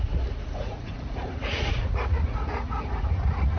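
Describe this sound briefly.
Dogue de Bordeaux dogs panting, with scattered short snuffling noises.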